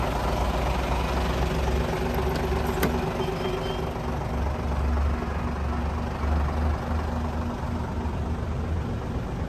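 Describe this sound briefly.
Isuzu Giga truck's 6SD1 inline-six diesel engine idling steadily, a low, even hum.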